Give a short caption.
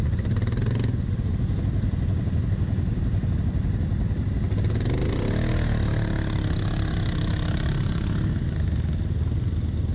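Quad bike (ATV) engines running, revving now and then.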